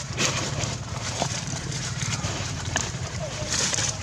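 Macaques shifting over dry leaves and rock: scattered light rustles and knocks over a steady low hum, with a few brief squeaks about a second and a half, three seconds and three and a half seconds in.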